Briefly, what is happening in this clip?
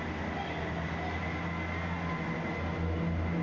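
Class 158 diesel multiple unit pulling away from the platform and passing close by, its underfloor diesel engines running under power with a steady low drone and a thin high whine.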